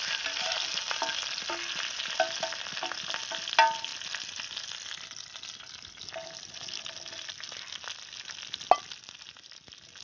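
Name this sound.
frying pan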